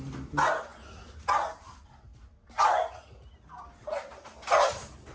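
A dog barking repeatedly, about six sharp barks roughly a second apart.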